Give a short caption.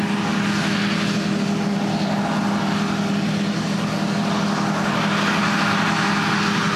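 John Deere S680 combine harvester running under load while harvesting wheat: a steady, unbroken mechanical drone with a constant low hum, its hiss shifting slowly as the machine travels across the field.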